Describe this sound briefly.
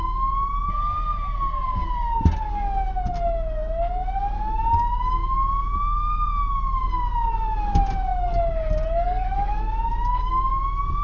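Fire engine's siren on a slow wail, heard from inside the cab.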